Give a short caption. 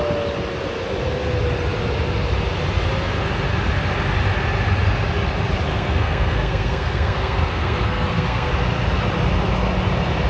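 Airliner jet engines heard from a distance: a steady low rumble with a faint held tone, even in level throughout.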